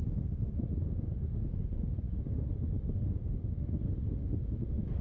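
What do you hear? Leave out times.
Wind rushing over the microphone of a motorcycle riding at road speed, a loud, steady low rumble of wind and road noise.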